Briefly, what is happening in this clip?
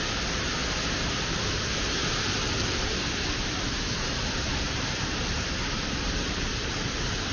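Steady rain and road traffic on a busy city street, a loud even wash of noise.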